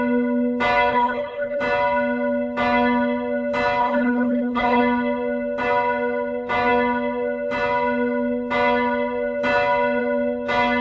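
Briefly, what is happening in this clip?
Swinging church bell ringing steadily.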